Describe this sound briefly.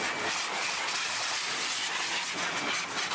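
Tornador air-powered cleaning gun spraying cleaning solution with compressed air: a loud, steady hiss with a fast rattle running through it.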